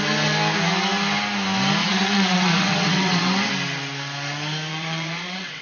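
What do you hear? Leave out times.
Chainsaw running and cutting timber.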